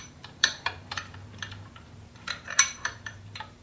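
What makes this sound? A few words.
hand tool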